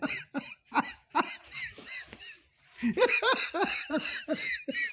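A person laughing in short repeated bursts, several a second, fainter at first and louder and lower-pitched from about halfway through.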